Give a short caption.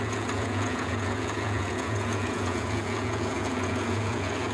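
Portable drum concrete mixer running on its electric motor, a steady low hum that does not let up.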